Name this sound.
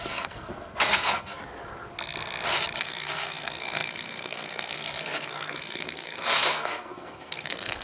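breathing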